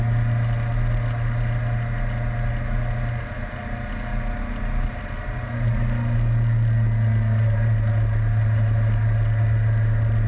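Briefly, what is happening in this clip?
Suzuki GSR750's inline-four engine under way at speed, heard from a mount on the bike.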